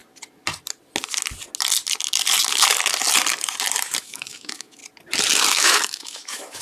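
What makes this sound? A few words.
card pack wrapper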